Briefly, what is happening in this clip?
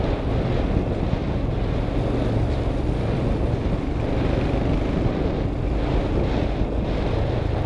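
Motorcycle engine running steadily on a rough gravel track, with wind noise on the helmet-mounted microphone.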